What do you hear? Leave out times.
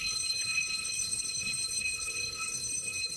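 Alarm pocket watch's built-in alarm ringing.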